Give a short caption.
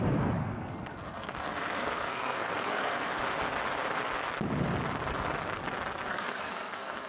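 Fireworks shells bursting overhead.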